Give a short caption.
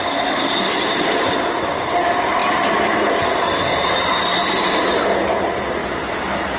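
Pesa Swing 122NaB low-floor tram passing close by on the rails: the rolling noise swells as it draws level and fades as it moves away.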